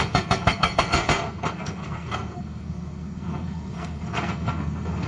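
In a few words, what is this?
hydraulic breaker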